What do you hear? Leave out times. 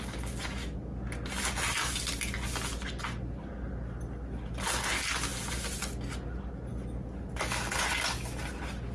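A paper packet of sausage cure rustling and a metal teaspoon scooping, as spoonfuls of the cure are tipped into a glass bowl: four or five short, scratchy bursts over a steady low hum.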